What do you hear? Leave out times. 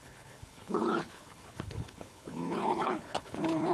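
Bichon and Sprocker spaniel puppies play-growling during rough play, in short bursts.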